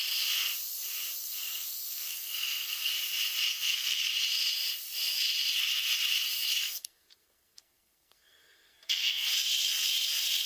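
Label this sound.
spray paint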